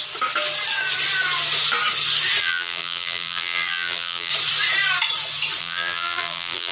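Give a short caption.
Chopped onion and green chillies sizzling as they fry in hot oil in an aluminium pot, stirred with a metal spoon.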